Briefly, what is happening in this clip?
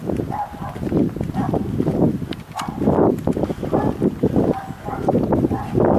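Uneven rumbling and buffeting of wind on a handheld camera's microphone while the person walks, with footsteps on the pavement.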